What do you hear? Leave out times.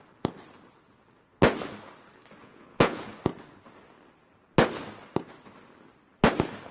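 A 25-shot, 30 mm fireworks battery (SRPyro Raging Red, red blinking willows) firing shot after shot.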